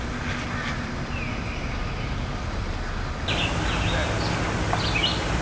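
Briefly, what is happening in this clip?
Birds chirping now and then over quiet outdoor background noise.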